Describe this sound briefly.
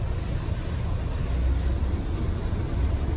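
Steady low rumble and noise of a bus running, heard from inside its passenger cabin.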